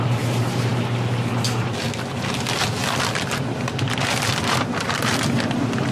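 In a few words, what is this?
plastic bag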